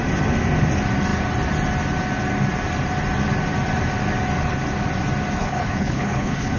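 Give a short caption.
Engine of a WWII-era DUKW amphibious duck boat running steadily under way in the water, heard from on board.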